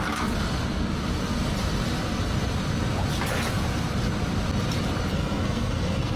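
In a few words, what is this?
pot lid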